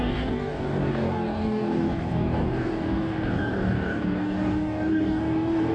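An Outlaw Late Model race car's V8 engine heard from inside the cockpit at racing speed. Its pitch dips briefly, then climbs steadily through the second half as the throttle comes back on.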